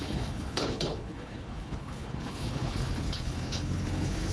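Metal ladle and spatula scraping and clanking against a steel wok as fried rice is stir-fried: a sharp clatter about a second in, then a couple of lighter clinks. A steady rushing noise underlies it, and a low engine hum builds near the end.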